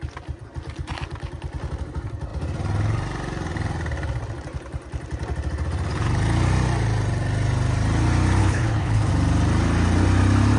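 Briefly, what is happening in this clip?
Motorcycle engine heard from the rider's helmet.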